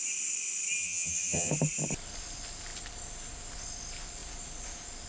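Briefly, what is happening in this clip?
Chorus of crickets and other insects.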